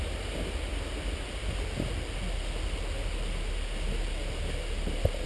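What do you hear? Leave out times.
Wind buffeting the microphone.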